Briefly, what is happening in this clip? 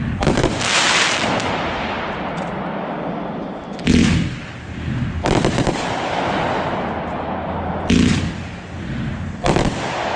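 Aerial fireworks going off.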